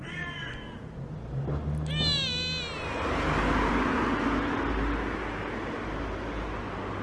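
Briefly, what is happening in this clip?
Ginger kitten meowing: a few short meows.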